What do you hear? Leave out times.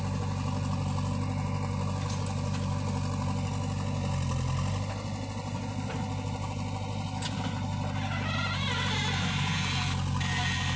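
JCB 3DX backhoe loader's diesel engine running hard under hydraulic load as the backhoe digs and swings.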